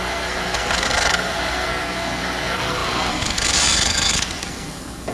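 Electric power drill running overhead. It gets louder twice, and near the end its pitch falls as it winds down. The sound stops abruptly just before the end.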